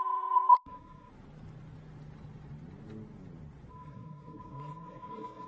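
A short, loud steady beep right at the start, then a car engine running, its pitch rising and falling as it revs up and down.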